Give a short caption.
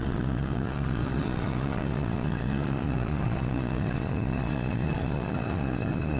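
An R142 subway train approaches along the tunnel track and pulls into the station, its rumble growing steadily louder.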